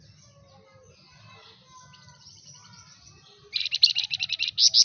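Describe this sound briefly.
Caged flamboyan songbird singing.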